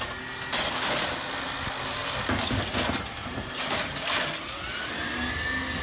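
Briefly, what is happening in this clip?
Peterbilt 320 automated side-loader garbage truck with a compressed-natural-gas engine at work: the engine revs with a rising and falling hydraulic whine as the arm cycles.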